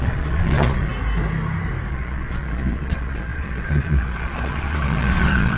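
Low, steady rumble of a running motor, growing louder near the end, with a sharp click about half a second in.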